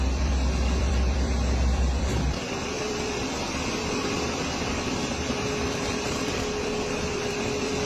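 Steady mechanical roar of an industrial incinerator running while seized cigarette cartons are fed down its metal chute. A deep hum under it drops out about two and a half seconds in, and a steady tone holds through most of the rest.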